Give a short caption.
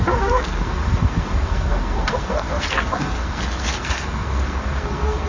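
Chickens clucking off and on.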